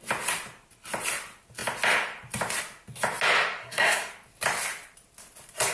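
Kitchen knife slicing a red bell pepper into thin strips on a wooden cutting board: a regular run of sharp cuts, about one and a half a second, each knocking through onto the board.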